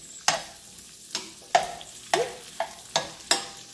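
Metal spoon clicking and scraping against a skillet as green beans are stirred in hot bacon grease, about two sharp clicks a second, some ringing briefly, over a faint sizzle with grease still spitting a little.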